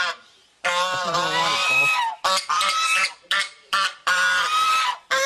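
Domestic Chinese geese (the domestic form of the swan goose) honking loudly in a rapid series of nasal honks, some long and some short, with a brief pause about half a second in.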